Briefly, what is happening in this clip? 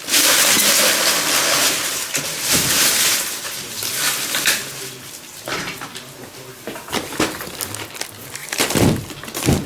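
Cardboard trading-card retail boxes being slid out of a shipping carton and stacked by hand: irregular scraping and rustling of cardboard, with dull thunks as boxes are set down and knocked square.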